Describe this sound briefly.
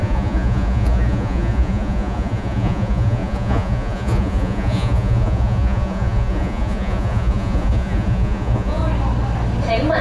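Metro Cammell EMU standing at a station platform, its on-board equipment keeping up a steady low hum.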